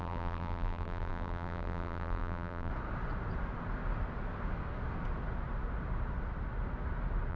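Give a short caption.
Steady road and engine noise of a moving car, a continuous low rumble.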